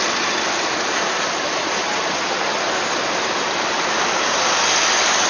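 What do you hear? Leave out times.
Street traffic: an articulated Mercedes-Benz Citaro city bus drives past close by, its engine and tyres making a steady noise.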